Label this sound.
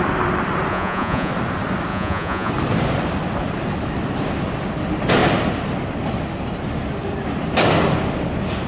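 freight train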